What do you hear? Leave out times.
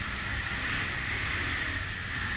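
ATV engines running steadily as quads ride slowly over rough dirt and rock.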